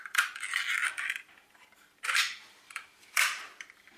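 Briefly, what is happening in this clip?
Handling of a Soviet Vilia film camera while loading film.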